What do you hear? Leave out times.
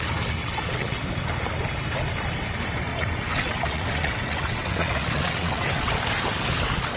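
Wind buffeting the microphone as a steady low rumble, with small lake waves lapping against plastic kayak hulls.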